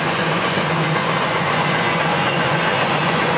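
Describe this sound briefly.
Long freight train of empty intermodal well cars rolling past on steel rails: a steady rush and rattle of wheels and cars.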